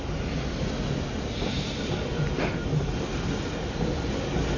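Heritage railway carriages rolling slowly past on the rails, a steady rumble of steel wheels on track, with one sharp knock about halfway through.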